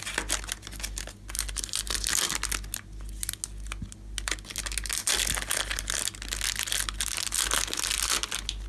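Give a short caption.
Glossy slime being worked by hand, crackling and popping in dense bursts.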